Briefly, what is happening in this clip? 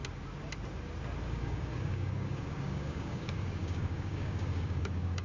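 Cabin sound of a 2002 MCI D4000 coach bus under way: the engine's low drone builds and holds for more than half the time.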